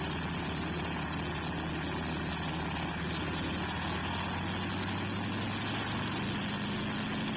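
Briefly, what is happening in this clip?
De Havilland Beaver's Pratt & Whitney R-985 nine-cylinder radial engine and propeller running on the ground.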